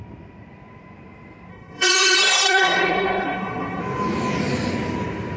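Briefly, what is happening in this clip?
EN90 (Pesa Elf 2) electric multiple unit approaching with a faint rising whine.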